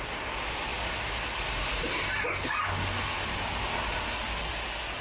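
Steady noise of street traffic and a low hum heard through the open doors of a Tatra KT4D tram standing at a stop. A brief higher-pitched sound comes about two and a half seconds in.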